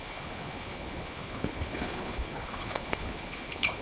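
Small clicks and crackles of fingers picking at a piece of pan-fried trout head, over a steady background hiss. The clicks start about one and a half seconds in and come more often near the end.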